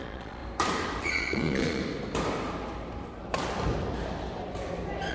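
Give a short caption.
Badminton rackets striking a shuttlecock during a doubles rally.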